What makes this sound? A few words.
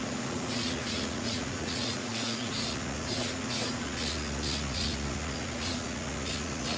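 insect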